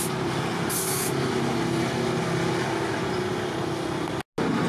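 Aerosol spray can hissing in two short bursts, one at the start and one about a second in, over a steady background hum.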